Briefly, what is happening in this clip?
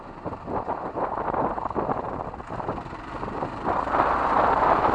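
Kawasaki KLR 650 single-cylinder dual-sport motorcycle riding over a rough gravel road: engine running under wind buffeting on the camera microphone, with many small knocks and rattles from the bumpy surface.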